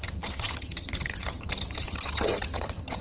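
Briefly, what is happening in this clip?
Clear plastic packaging crinkling as fingers peel it off a small gecko food cup.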